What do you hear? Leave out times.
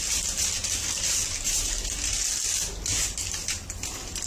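Wooden rolling pin rolled hard back and forth over butter paper laid on a wooden board, pressing out a hot sesame-and-jaggery slab. The paper rustles and crinkles with each stroke.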